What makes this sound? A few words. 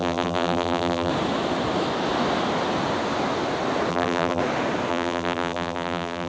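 ocean surf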